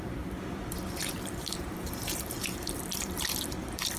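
Vinegar being poured onto raw goat meat pieces in a stainless steel bowl: faint, scattered wet splashes and drips that begin about a second in.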